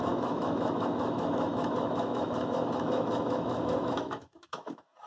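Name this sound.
sewing machine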